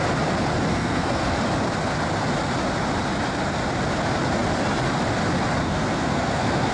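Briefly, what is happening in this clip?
Jog Falls in heavy monsoon flow: a loud, steady rush of a large volume of water plunging over the cliffs.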